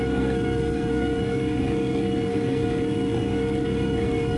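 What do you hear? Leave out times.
Boeing 757-300's turbofan engines at climb power, heard from inside the cabin over the wing: a steady drone with a strong hum and several higher whining tones over a constant rush of air.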